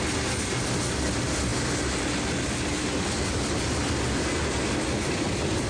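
Freight train of tank cars passing at close range: steady noise of steel wheels rolling over the rails.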